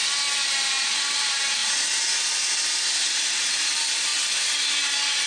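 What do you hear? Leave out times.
Oscillating cast saw running with its dust-extraction vacuum, cutting along a leg cast: a loud, steady whirring noise with a faint whine that wavers slightly in pitch as the blade works through the cast.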